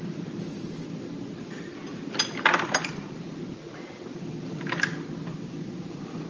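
A supply cart's drawer is pulled open with a short clatter about two seconds in, and the glass ampoules and vials in its tray clink. One more short clink comes about four and a half seconds in, over a steady low hum.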